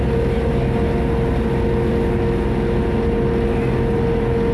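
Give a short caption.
A passenger ferry boat's engine running steadily under way, heard from on board: a constant drone with a steady hum that holds one pitch throughout.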